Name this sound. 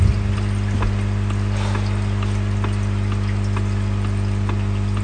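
ticking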